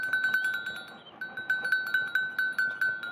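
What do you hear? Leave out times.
Metal bell on a dog's collar clanking and ringing rapidly and without a break as the dog scratches itself with a hind leg.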